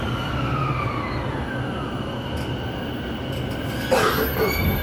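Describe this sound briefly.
Electric commuter train arriving at a station, heard from inside the car.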